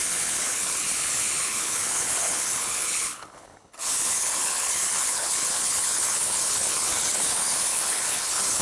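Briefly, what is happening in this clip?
Spray foam insulation gun from a pressurised canister kit spraying foam onto a stone foundation wall and rim joist.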